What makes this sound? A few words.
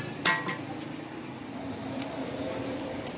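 spatulas on griddle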